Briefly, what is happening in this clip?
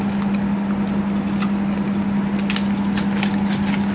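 Large kitchen knife cutting through a raw salmon head on a wooden chopping board: a scattered handful of sharp clicks and crunches as the blade works through the soft bone, over a steady low hum.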